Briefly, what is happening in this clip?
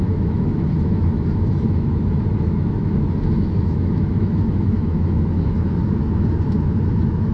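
Steady cabin rumble of a Boeing 737-800's CFM56 turbofans at idle as the airliner taxis, with a faint steady whine over the low roar.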